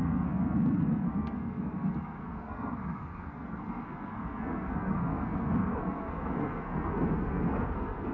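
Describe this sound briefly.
Jet noise from a Eurofighter Typhoon's two EJ200 turbofans in a display flight.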